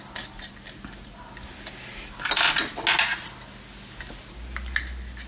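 Small clicks and scrapes of a small glass bulb being screwed into a brass lamp socket, with a louder clatter about two and a half seconds in and a low rumble over the last two seconds.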